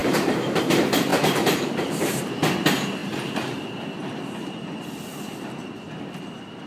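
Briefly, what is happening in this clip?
An R142 subway train pulls out along elevated tracks.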